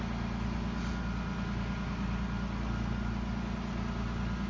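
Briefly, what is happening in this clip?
Overhead bridge crane's electric hoist running steadily while lowering a suspended CNC machine: a continuous mechanical hum with several held tones.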